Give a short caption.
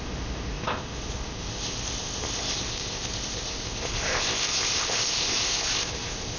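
Melissa sandwich toaster sizzling as buttered bread, ham and cheese cook on its hot plates.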